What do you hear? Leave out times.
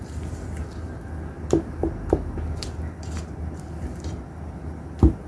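Spatula folding chocolate cake batter in a stainless steel bowl.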